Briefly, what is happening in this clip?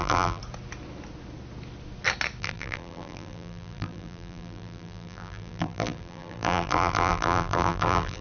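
Small hammer tapping quickly on a 3D-printed plastic clock gear assembly, in two short runs.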